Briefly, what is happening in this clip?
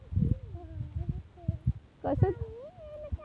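Children's high-pitched voices calling faintly, in drawn-out, wavering calls, with low irregular thumps underneath.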